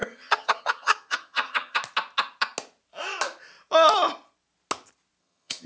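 A man laughing into a microphone: a quick run of short breathy laughs, about five a second, then two louder voiced laughs a second or so later.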